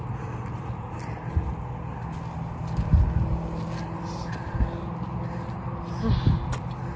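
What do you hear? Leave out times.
Footsteps scuffing over sandstone and dirt on a hiking trail.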